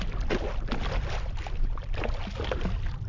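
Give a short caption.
Water splashing and sloshing at the surface as a large jack crevalle, held by a lip grip beside the boat, is moved and kicks in the water while being revived for release.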